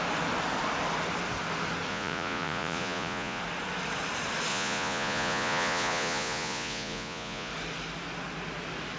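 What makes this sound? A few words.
siren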